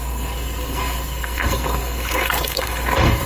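Wooden spoon stirring penne in a pot of boiling water: water sloshing with light clicks of the spoon, and one sharp knock of the spoon against the pot a little after two and a half seconds in.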